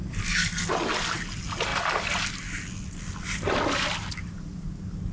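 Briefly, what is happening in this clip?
Water sloshing and splashing at the side of a kayak as a hooked fish is fought close to the boat.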